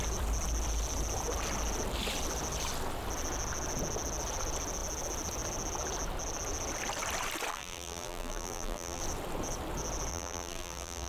Bd Stephanopoli de Comene, Ajaccio, France - les Sanguinaires Ajaccio
wave and water sound
Captation ZOOM H6